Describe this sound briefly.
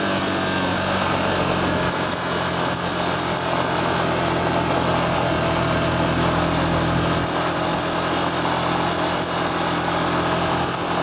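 ATV engine running steadily while riding along.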